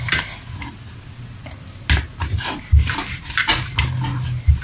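Wooden rolling pin working paratha dough on a wooden rolling board: scattered sharp clicks and a few soft knocks as the pin rolls and touches the board.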